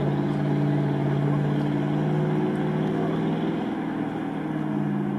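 Off-road box truck's engine running steadily as it wades through a flooded track, a constant drone that eases off a little about four seconds in.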